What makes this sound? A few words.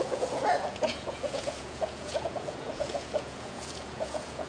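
chicken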